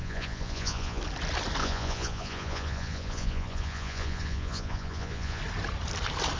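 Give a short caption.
Wind rumbling on the microphone over water sloshing around a small fishing boat.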